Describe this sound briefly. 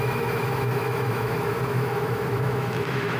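Underground train running: a steady rushing noise with a low hum and several steady whining tones that shift slowly as it travels.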